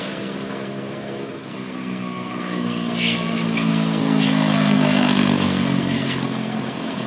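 A motor vehicle's engine running steadily, growing louder to a peak about five seconds in and then easing off, as if it passes by. A few short high chirps come about three seconds in.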